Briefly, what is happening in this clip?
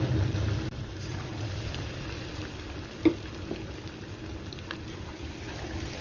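Marinated chicken pieces deep-frying in hot oil in a kadai, a steady sizzle, with a few light sharp clicks.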